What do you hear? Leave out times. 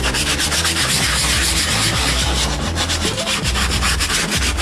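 Rapid, continuous rubbing strokes by hand, with a low pulsing underneath.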